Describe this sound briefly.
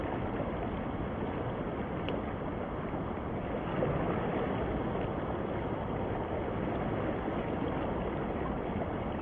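Fast, swollen river rushing steadily past, a continuous even rush of water.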